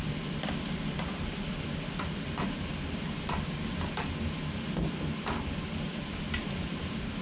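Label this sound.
drone handling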